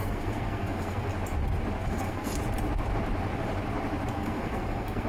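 A few faint plastic clicks and low handling rumble as a temperature sensor's plug is worked into the sensor port on a pistol-grip RC transmitter.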